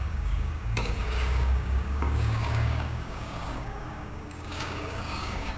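Long steel scraper (khurchna) stirring and scraping the bottom of an aluminium kadhai of simmering milk and grated carrots, in a few scratchy strokes over a low steady rumble. The scraping keeps the reducing milk from sticking to the pan.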